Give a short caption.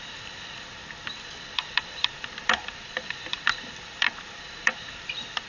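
A dog eating at a metal food bowl inside a wire kennel trap.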